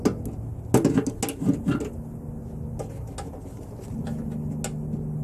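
Metal clicks and clanks of a locking C-clamp being handled and clamped onto the folded edge flange of a car door skin, with a quick cluster of sharper knocks a second or so in and a few single clicks later. A low steady hum sounds underneath in the second half.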